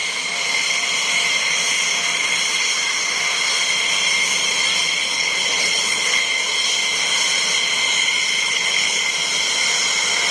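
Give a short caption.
Boeing C-17 Globemaster III's four turbofan engines at high power for takeoff and climb-out: a steady jet rush with several high-pitched whine tones held at an even pitch.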